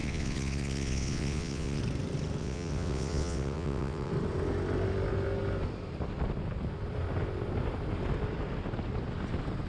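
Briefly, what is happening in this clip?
Riding noise on a Yamaha NMAX scooter in motorcycle traffic.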